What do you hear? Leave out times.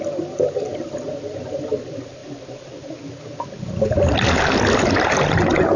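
Scuba diver breathing out through a regulator, heard underwater.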